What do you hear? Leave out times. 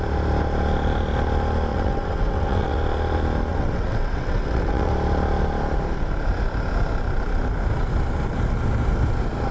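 Motorcycle engine running steadily while riding, with a dense rush of road and wind noise.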